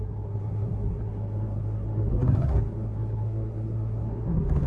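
Steady low drone of a car's engine and tyre noise heard from inside the cabin while driving on a highway, with two brief swells of louder rumble about two and a half and four and a half seconds in.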